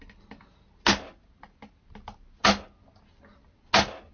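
Three sharp knocks, roughly a second and a half apart, of a soft-faced dead-blow mallet striking a metal drift held against a shaft in a Yamaha PW80 crankcase, tapping the two crankcase halves apart.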